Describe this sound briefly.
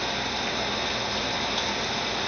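Oat-and-flour-coated chicken pieces frying in hot oil in a pan: a steady sizzle with a couple of small pops.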